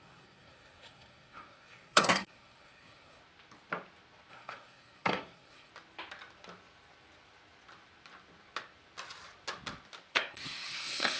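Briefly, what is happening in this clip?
Workbench handling sounds: sharp knocks and clicks of clamps and wooden pieces being moved and set down, about six louder knocks among many small ticks.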